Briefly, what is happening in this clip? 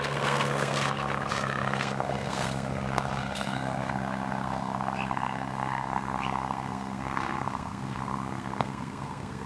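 An aircraft passing overhead: a droning hum that drops in pitch as it goes by.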